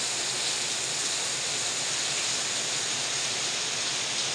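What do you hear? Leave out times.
Heavy rain pouring down, with water streaming off a roof edge, as a steady, even rush.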